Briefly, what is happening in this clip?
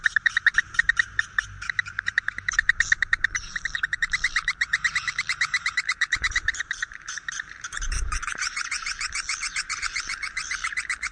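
Swiftlet roosting lure call (suara inap), the recorded call played in swiftlet houses to draw edible-nest swiftlets in to roost.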